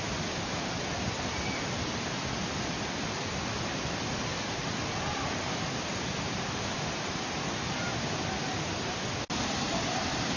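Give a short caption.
Steady rushing of a large curtain waterfall, Tinuy-an Falls, a dense even noise with no distinct events.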